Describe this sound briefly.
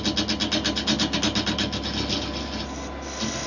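A wood lathe at its low speed of 930 RPM with a gouge roughing down a segmented maple blank, knocking off the corners of the glued-up rings: a rapid, irregular chattering cut over a steady motor whine.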